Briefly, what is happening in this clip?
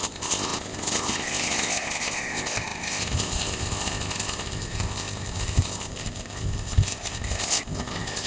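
Plastic toy CNG autorickshaw rolled by hand along a rough concrete ledge: its small plastic wheels and gears give a continuous, rapid clicking rattle.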